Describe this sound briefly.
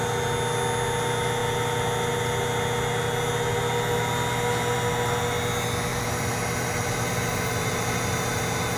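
Blower of a window water-test pressure rig running steadily with a constant whine, holding the sealed chamber under pressure for an ASTM E1105 test at the equivalent of 34 mph wind.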